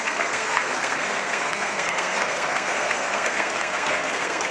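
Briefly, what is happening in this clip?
Large football stadium crowd applauding, a dense, steady wash of clapping from thousands of hands.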